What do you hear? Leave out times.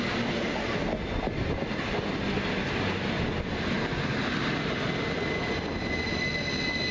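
Northern Rail Class 333 electric multiple unit passing close at speed, its wheels rumbling on the rails.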